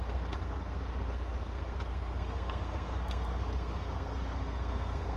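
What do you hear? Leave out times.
Truck engine idling with a steady low rumble, heard from inside the cab, with a few faint clicks over it.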